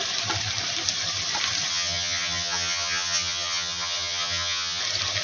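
Chopped tomatoes and green chillies sizzling in hot oil with softened onions in a kadai: a steady frying hiss, the wet tomatoes just added to the hot pan. A brief knock near the end.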